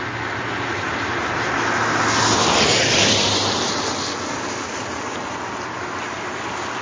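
A car passing by on a wet road: the hiss of its tyres on the wet pavement and its engine noise build to a peak about three seconds in, then fade away.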